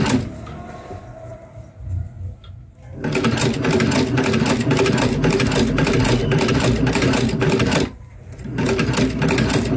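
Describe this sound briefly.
Long-arm shoe patcher sewing machine stitching through the fabric of a bag handle: rapid, even clicking of the needle and feed in three runs of stitches.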